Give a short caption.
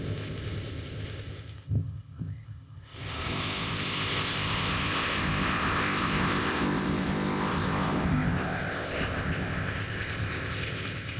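John Deere 6630 tractor engine running steadily as the tractor drives and works across a paddock spreading urea, with a broad hiss over the engine hum.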